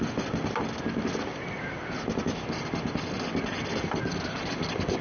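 Felt-tip marker writing on a whiteboard: a run of short squeaks and scratches from the tip, one for each stroke of the letters.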